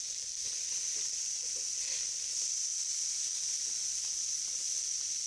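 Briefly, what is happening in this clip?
Marinated elk steaks sizzling on a very hot grill grate: a steady, high hiss.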